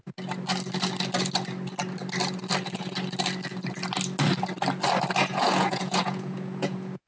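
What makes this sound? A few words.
card pack wrapper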